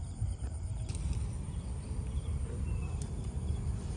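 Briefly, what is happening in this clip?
Crickets chirring steadily.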